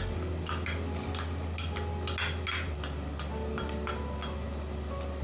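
A spoon scraping ginger-garlic paste out of a small glass bowl and knocking against the bowl and the steel pressure cooker: a run of irregular sharp clicks and taps, loudest about halfway through and near the end.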